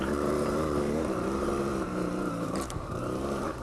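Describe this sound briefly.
Dual-sport motorcycle engine pulling through rough off-road going, the revs rising and falling repeatedly as the throttle is worked.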